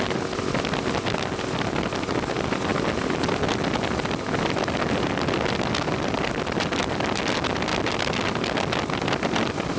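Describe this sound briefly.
A small boat's motor drones steadily as the boat moves along, with wind rushing over the microphone.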